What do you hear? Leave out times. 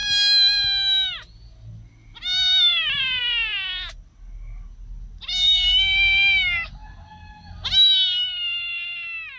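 Very young kittens meowing. A few long, drawn-out meows come first.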